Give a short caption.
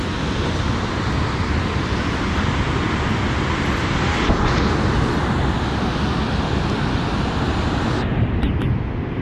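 Steady rushing noise of Lynn Creek's water far below the suspension bridge, with wind buffeting the microphone.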